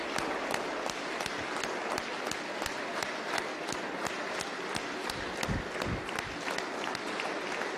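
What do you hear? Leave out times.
A large audience applauding.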